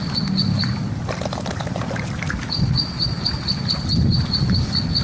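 A small animal's rhythmic high-pitched chirping, about five short pips a second, which stops for a couple of seconds and then starts again. A few dull low thumps near the end.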